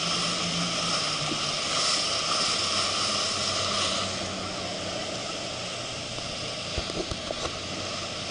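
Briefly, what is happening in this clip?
Steady roar of the Iguazu Falls and churning water, with a speedboat's engine droning underneath.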